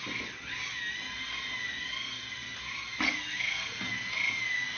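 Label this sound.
toy motor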